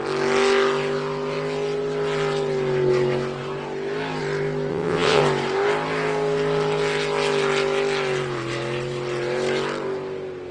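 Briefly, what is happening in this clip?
Jet sprint boat engine running at high revs.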